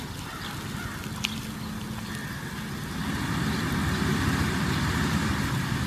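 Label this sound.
jeep engine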